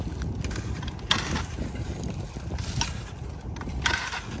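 Battery-powered vine tying tool cycling three times as grape canes are tied to the trellis wire, each a short whirring snap, over a steady low rumble.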